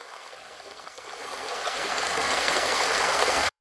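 Small mountain stream running over rocks in a low cascade. It fades in and grows louder over the first two seconds or so, then breaks off for a moment just before the end.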